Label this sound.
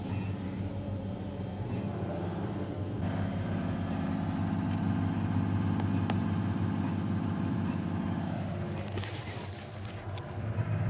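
bumblebee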